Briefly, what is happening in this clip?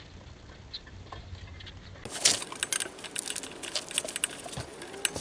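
Metal hand tools clinking and knocking against the driveshaft's rear U-joint: irregular small clicks.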